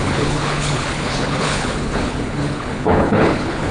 New Taipei City, Taiwan - Construction
9 November 2012